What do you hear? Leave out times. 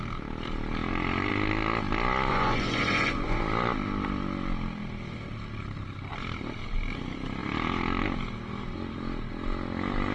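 Dirt bike engine revving hard as it is ridden over a motocross track, its pitch rising and falling again and again with throttle and gear changes.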